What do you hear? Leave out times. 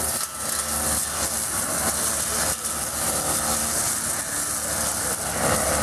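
Motorised brush cutters running as they cut grass, the small petrol engines' pitch rising and falling with the throttle.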